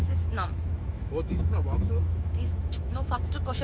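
Steady low rumble of a moving vehicle, with brief snatches of soft talk over it.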